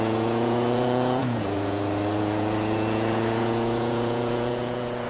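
Motorcycle engine accelerating hard, its pitch climbing steadily. About a second in it drops as the bike shifts up a gear, then climbs again.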